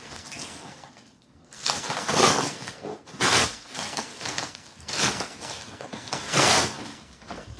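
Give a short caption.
Clear plastic stretch wrap crinkling and tearing as it is cut and pulled off a wrapped bag, in irregular rustles with several louder rips.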